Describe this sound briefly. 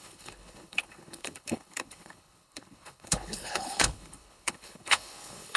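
Car stereo head unit's metal chassis being pulled out of a dashboard: scattered clicks, knocks and scraping of metal against plastic trim.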